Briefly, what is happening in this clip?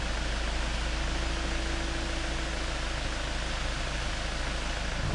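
Clark 3-ton forklift engine running steadily while its hydraulics raise and turn the ingot clamp.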